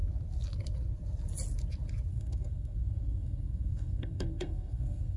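Low steady hum with a quick run of three soft clicks about three and a half seconds in: gloved fingertips tapping in a passcode on an iPhone X's touchscreen keypad.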